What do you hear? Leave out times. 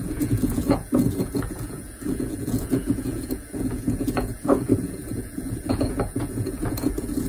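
Pestle grinding sage in a mortar.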